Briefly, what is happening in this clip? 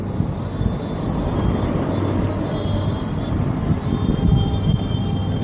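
Low, steady vehicle rumble.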